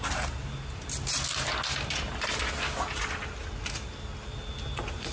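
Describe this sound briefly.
Small hard parts and packaging being handled: scattered clicks, knocks and light rattles of the TV wall-mount brackets and hardware.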